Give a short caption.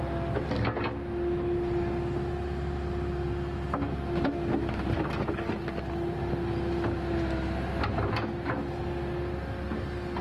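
Kubota KX080-4 excavator's diesel engine and hydraulics running under load with a steady whine. The pitch sags briefly several times as the hydraulics load up while the bucket digs out a tree stump. Scattered knocks and cracks come from the bucket working the roots and soil.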